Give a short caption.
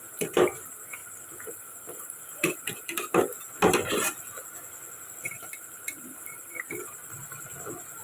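A metal slotted spoon knocking and scraping against the rim and side of an aluminium pot of frying oil, as it turns deep-frying bondas. The sharp clicks come one at a time, irregularly spaced, about eight of them, over a faint background.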